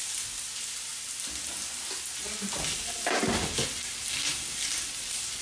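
Vegetables frying in a pan with a steady sizzle while a wooden spatula stirs them, with a louder knock about three and a half seconds in.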